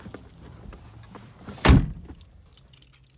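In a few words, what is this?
car door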